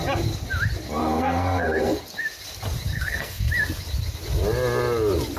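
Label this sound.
cattle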